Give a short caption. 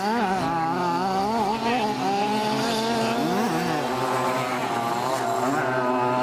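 Several large-scale petrol RC Baja buggies racing at once, their small two-stroke engines buzzing and revving up and down, each rising and falling in pitch on its own.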